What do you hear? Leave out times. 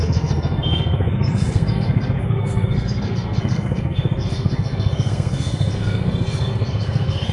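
Birds chirping in short faint calls scattered throughout, over a steady low rumble.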